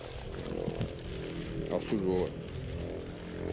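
Men's voices saying a few short, low words over a steady low background rumble.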